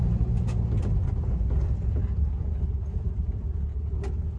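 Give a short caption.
1967 Willys Rural's six-cylinder engine running steadily while the car is driven, heard from inside the cabin as a loud low drone. A few light clicks sound over it.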